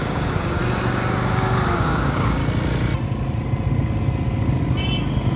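Electric countertop blender running, blending a mango milkshake. About three seconds in, the sound changes abruptly to a duller, lower steady hum.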